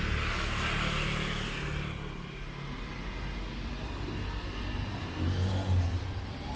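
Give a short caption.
Car traffic close by.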